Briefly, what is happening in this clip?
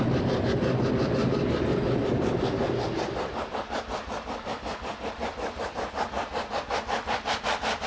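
Steam rack locomotive H 2/3 No. 5, built 1894, working hard up the rack incline with a rapid, steady exhaust beat over a heavy rumble.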